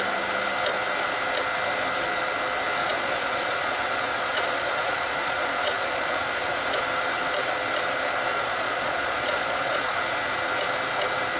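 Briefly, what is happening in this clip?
Graphtec CE5000-60 vinyl cutter contour cutting a transfer sheet: a steady whine from its carriage and feed-roller motors, with frequent small clicks as the head and sheet move.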